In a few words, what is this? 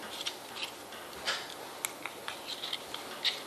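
paper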